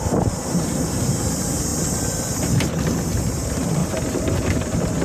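Golf cart driving over a rough dirt track: a steady rumble of the ride, with wind noise on the microphone.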